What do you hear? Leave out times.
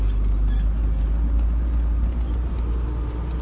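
Loaded truck's engine and road noise heard from inside the cab while driving, a steady low drone.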